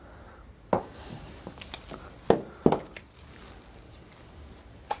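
Sharp clicks and knocks of a socket and parts being handled at a small mower engine: one about a second in, two loud ones close together about two and a half seconds in, and a lighter one near the end.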